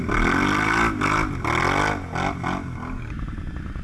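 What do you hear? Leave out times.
ATV engine revving up and down again and again as the quad churns through deep mud.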